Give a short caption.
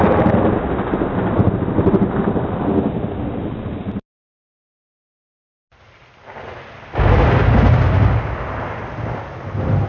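Two peals of thunder with rain.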